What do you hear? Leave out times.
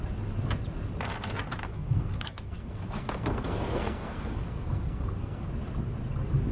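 Twin Suzuki outboard motors idling with a steady low hum over water and wind noise.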